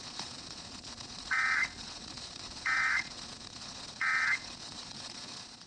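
Three short bursts of EAS end-of-message data tones, a little over a second apart, played through a Sangean portable radio's speaker, signalling the end of the IPAWS required weekly test alert.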